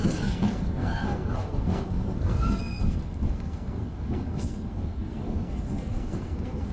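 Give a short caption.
MBTA Green Line light rail train heard from inside the car, a steady low rumble of wheels on track.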